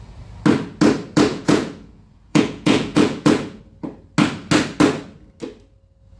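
Hammer striking the end of a flat-blade screwdriver set in a groove cut into a rusted, stripped mudguard bolt head, knocking the blade in for grip on the seized bolt. About a dozen sharp metallic blows in quick runs of three or four with short pauses, ending in a lighter tap.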